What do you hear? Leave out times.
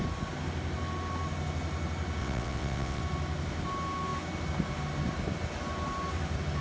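Heavy diesel paving equipment, a Cat AP600F asphalt paver with a dump truck feeding it, running steadily with a deep rumble.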